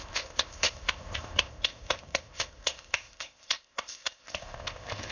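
Chukar partridges calling, a rapid even run of short clucks at about four a second, with a break of about a second a little past the middle.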